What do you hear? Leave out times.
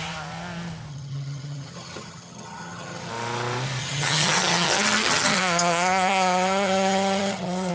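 Rally car engines revving hard on a stage, one car after another: the engine note swoops up and down through lifts and gear changes.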